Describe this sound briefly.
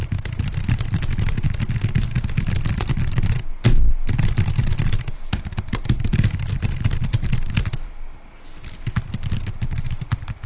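Typing on the HUAWEI Ultrathin Keyboard, a low-profile scissor-switch (pantograph) keyboard: quick runs of soft, mild keystrokes with a few louder single key strikes.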